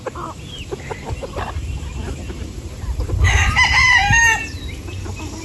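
Backyard chickens on the loose; a rooster crows once, a call of about a second, roughly halfway through, over softer scattered flock sounds.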